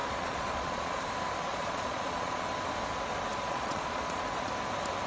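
Mini jewelry laser welding machine running with a steady fan-like hiss and a faint steady whine. From a little past halfway, faint sharp ticks come about two or three times a second as the laser pulses weld the aluminium sheet.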